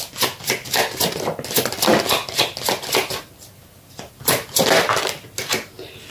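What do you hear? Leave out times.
Tarot cards being shuffled and dealt onto a cloth-covered table.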